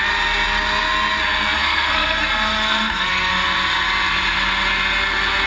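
Top Race V6 race car engine heard from inside the stripped, roll-caged cabin under full load. Its pitch climbs steadily through the revs and drops back with an upshift about halfway through, then again near the end.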